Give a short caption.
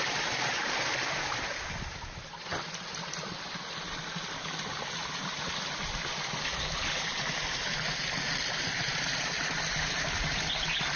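Spring water running and trickling over mossy rocks, a steady rushing splash.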